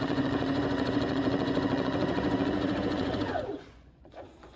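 Janome 725S mechanical sewing machine running steadily at speed, straight-stitching through four thicknesses of denim. About three and a half seconds in, the motor winds down and stops, leaving a few faint clicks as the fabric is handled.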